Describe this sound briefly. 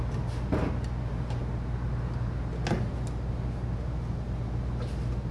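A few sharp small metal clicks from a pick working on a carburetor and its linkage.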